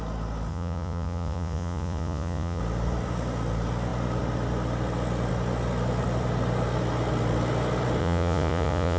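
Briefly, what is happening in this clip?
JCB backhoe loader's diesel engine running under load while the front bucket works the soil, the engine note shifting a little.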